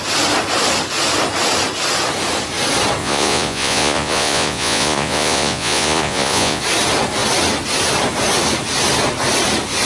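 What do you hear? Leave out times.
Marble gang saw cutting a block under a water spray.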